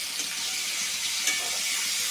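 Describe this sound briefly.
Head-on prawns frying in hot oil in a wok, a steady sizzle.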